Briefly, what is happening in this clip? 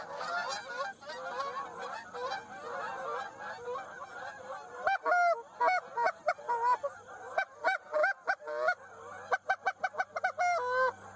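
A flock of Canada geese honking.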